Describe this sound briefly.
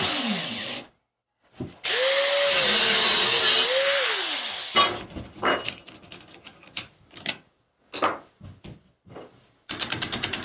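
Angle grinder with a cutoff disc cutting through a steel circular saw blade.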